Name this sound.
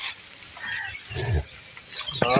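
cattle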